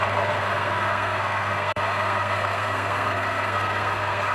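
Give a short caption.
Drill press running steadily with a strong motor hum while drilling into a welded steel guide-mounting block.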